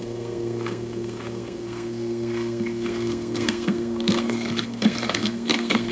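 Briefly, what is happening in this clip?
Metal spoon clicking and scraping against a plastic cereal bowl as cereal in milk is stirred and scooped.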